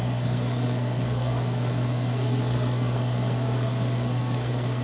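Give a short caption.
Cabin drone of a Bombardier Dash 8-100 turboprop in flight, heard from a seat beside the propeller: a steady hum with a strong low propeller tone over rushing air noise.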